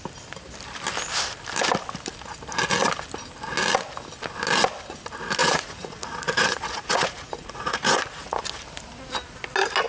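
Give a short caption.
A large knife chopping on a wooden board, cutting ginger and garlic.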